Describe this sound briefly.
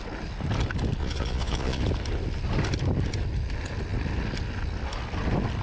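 Mountain bike riding fast down a dirt singletrack: knobby tyres rolling and crunching over dirt, roots and rocks, with constant rattling and knocking from the bike over the bumps and a steady low rumble.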